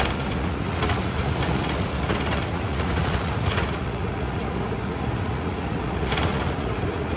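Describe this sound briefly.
Isuzu Erga Mio bus's inline-six diesel engine running at steady cruise, heard from inside the passenger cabin with road and body noise.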